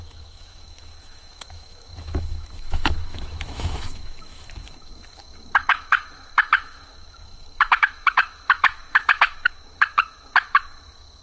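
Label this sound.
turkey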